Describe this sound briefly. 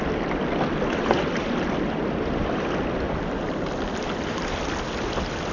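Choppy river water rushing and splashing steadily around a kayak moving through a riffle.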